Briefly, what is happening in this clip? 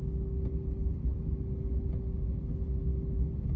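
Jet airliner taxiing, heard inside the cabin: a steady low rumble of engines at taxi power and rolling gear, with a constant hum that throbs gently and regularly.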